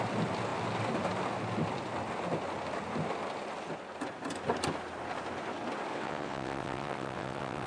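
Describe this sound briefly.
Heavy rain and wet-road tyre noise heard from inside a moving car's cabin, a steady wash that grows gradually quieter as the car slows into the parking area.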